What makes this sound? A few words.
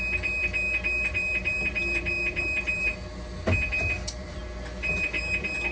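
machine alarm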